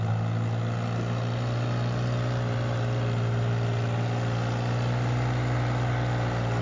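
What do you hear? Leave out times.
New Holland 5500 tractor's diesel engine running steadily as it pulls a heavily loaded sugarcane trailer, growing louder as the tractor approaches and comes close.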